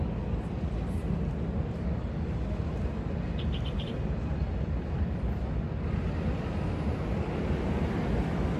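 Steady low rumble of harbourside ambience, the mixed hum of engines and wind, with a brief run of about five quick high ticks about three and a half seconds in.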